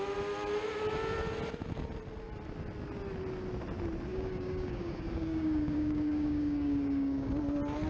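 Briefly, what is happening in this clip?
Racing motorcycle engine at high revs in a 600cc road race, heard onboard over heavy wind rush.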